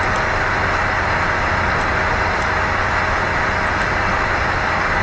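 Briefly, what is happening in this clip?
Steady, even background noise with a faint hum, unchanging throughout.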